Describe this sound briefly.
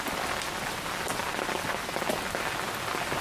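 Steady rain falling, with many individual drops striking surfaces close by.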